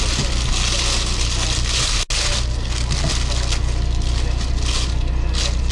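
A thin plastic bag crinkling steadily as the football helmet inside it is handled and turned. The sound cuts out for an instant about two seconds in.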